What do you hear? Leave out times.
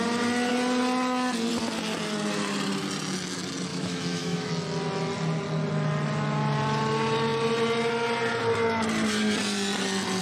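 Several four-cylinder Super 4 dirt-track race cars running laps together. Their engine notes overlap and rise and fall, the pitch shifting several times as the cars go around.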